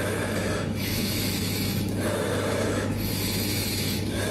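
A person breathing forcefully in a steady rhythm during a pranayama breathing exercise, each rushing breath in or out lasting about a second, with a short break between them.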